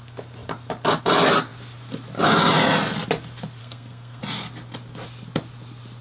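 Leather edge beveler scraping along the edge of a leather strap, with two longer, louder strokes about a half and two seconds in and lighter scrapes and small taps between them, over a steady low hum.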